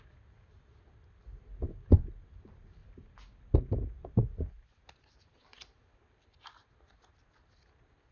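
Low thumps and knocks of handling, in two short clusters about one and a half and three and a half seconds in.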